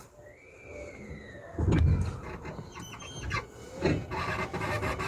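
Commuter electric train at a station: a brief gliding whine, then the doors shutting with a loud thump about one and a half seconds in and a second knock about two seconds later. Near the end a rising whine begins as the train starts to pull away.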